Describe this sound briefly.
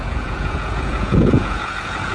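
2009 Ford F-550's 6.4-litre Power Stroke V8 diesel idling steadily and sounding healthy.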